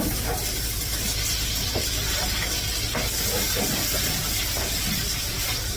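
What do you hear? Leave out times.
Browned ground beef sizzling faintly in a skillet as a wooden spoon stirs it, with a few light scrapes and taps of the spoon against the pan.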